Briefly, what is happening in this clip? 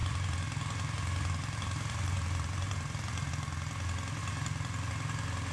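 Kawasaki W800's 773cc air-cooled vertical-twin engine idling steadily through its exhaust.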